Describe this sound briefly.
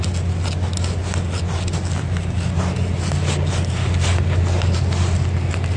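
Gloved hands digging and scraping through loose, dry garden soil, with many small scratches, crackles and clicks as soil crumbs and fine roots are pushed aside.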